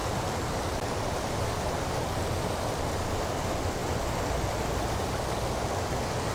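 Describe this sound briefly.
Creek whitewater rushing in a steady, unbroken roar.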